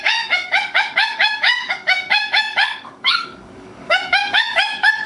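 Elderly Maltese dog screaming: a fast, unbroken string of short high-pitched yelps, about five a second. About three seconds in it breaks off with one rising yelp, falls quiet for under a second, then takes up the same string again. This is the non-stop screaming the owner describes, which she puts down to an itchy or painful face.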